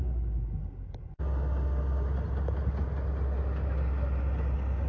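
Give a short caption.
A heavy engine running steadily with a deep, even hum.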